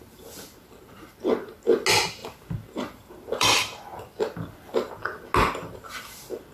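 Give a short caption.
A metal fork clinking and scraping against a plate, four sharp clinks spread out, with softer chewing sounds in between.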